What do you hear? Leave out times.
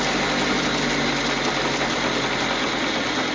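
Homemade impact rice huller running: the electric motor and belt-driven impeller give a steady hum under a continuous hiss of rice grains being thrown through the machine. The motor holds its speed under the load of the rice.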